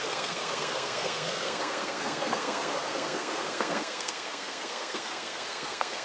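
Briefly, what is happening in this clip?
A rocky mountain stream runs steadily, a continuous rush of water over stones.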